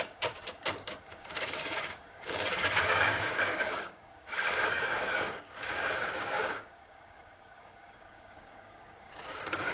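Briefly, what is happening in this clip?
A turning gouge cuts a spinning wooden spindle on a lathe, throwing shavings.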